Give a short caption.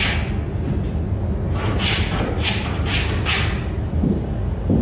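Drywall knife scraping over joint compound on a repaired corner bead in about a dozen short strokes, in three groups, over a steady low hum.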